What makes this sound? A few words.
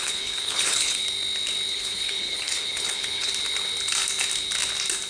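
plastic bag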